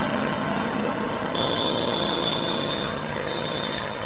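Street traffic: a motor vehicle engine running steadily. A steady high-pitched whine joins about one and a half seconds in.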